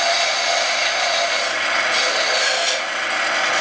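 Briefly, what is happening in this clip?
Bench sander running with a wooden dowel pressed against its spinning sanding disc, grinding the dowel's end to a taper: a steady, even sanding hiss.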